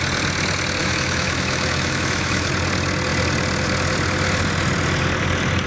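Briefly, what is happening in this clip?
Massey Ferguson 65 tractor engine running steadily under load as it pulls a mounted plough through stubble.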